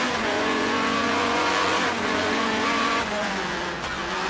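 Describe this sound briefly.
Rear-wheel-drive rally car engine heard from inside the cabin, revving hard and climbing through the gears.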